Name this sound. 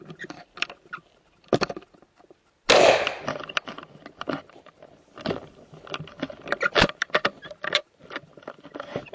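gunshot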